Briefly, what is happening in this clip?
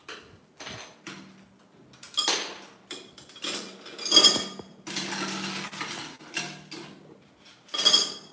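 Ice cubes clinking and clattering as a stainless steel ice scoop digs into a glass bowl of ice and tips them into a glass jar: an irregular run of sharp clinks and scrapes.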